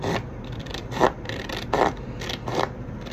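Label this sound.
scissors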